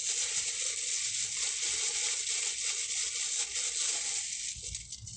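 Thin clear plastic bag crinkling and rustling as it is pulled and worked open by hand, close to the microphone. The crinkling dies down near the end.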